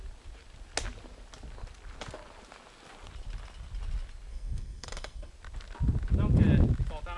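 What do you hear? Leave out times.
Mountain bike ridden down a rough dirt trail, heard from a helmet-mounted camera.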